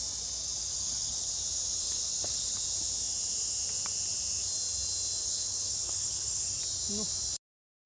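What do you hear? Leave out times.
A loud, steady, high-pitched chorus of insects from the surrounding forest, with a low rumble underneath.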